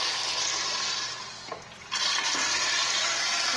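Eljer Signature pressure-fed toilet flushing, with water rushing through the bowl. The rush fades about one and a half seconds in, then comes back abruptly with a fresh surge just after two seconds. The flush is failing to clear the paper from the bowl.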